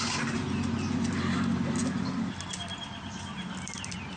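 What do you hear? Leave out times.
A kitchen knife cutting cauliflower florets from the stem, with scattered sharp clicks and snaps as the stems are cut and pieces drop into a steel bowl.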